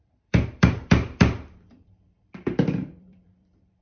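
Claw hammer tapping a laser-cut wooden piece down into its slots to seat it: four quick taps about half a second in, then a few more near the three-second mark.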